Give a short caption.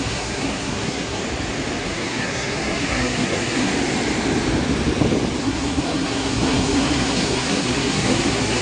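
Ocean surf breaking and washing up a sandy beach, mixed with wind buffeting the microphone, rising and falling in slow swells.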